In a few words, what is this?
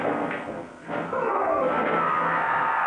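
wrestling crowd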